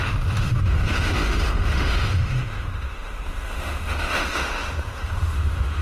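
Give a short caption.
Wind rumbling and buffeting on the microphone of a skier moving fast downhill, with the hiss and scrape of skis on hard-packed groomed snow that swells and fades with the turns.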